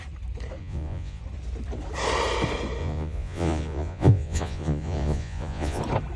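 Steady low rumble of a fishing boat under way, with scattered knocks from handling, a brief rushing hiss about two seconds in and a single thump a little later.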